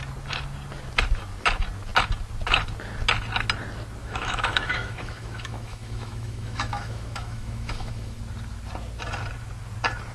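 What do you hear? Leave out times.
A hand rake dragged and scraped through loose, freshly dug soil: irregular scratching strokes and small clicks as the tines and soil clods knock together, with a steady low hum underneath.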